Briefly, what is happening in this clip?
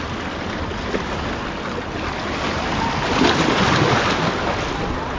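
Sea waves washing against the jetty's boulders, with wind buffeting the microphone.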